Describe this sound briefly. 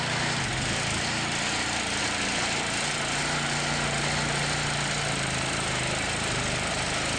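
Small engine of a homemade hydraulic-drive tractor running steadily, without letting up, while the tractor is driven along.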